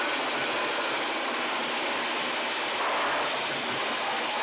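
Steam train passing right by: a steady, dense rush of hissing steam and rolling train noise with no let-up.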